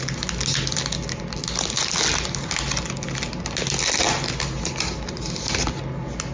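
Foil wrapper of a football trading-card pack crinkling and tearing as it is pulled open by hand, loudest about one and a half and three and a half seconds in, then only a few faint crinkles near the end.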